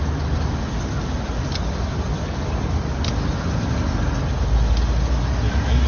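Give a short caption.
Steady low rumble of outdoor background noise, with faint scattered clicks as garden greens are snipped off their stems by hand.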